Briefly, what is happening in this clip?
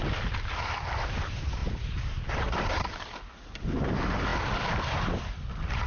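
Skis scraping and hissing over chopped-up snow through a run of turns, the hiss swelling with each turn, with wind buffeting the microphone as a low rumble.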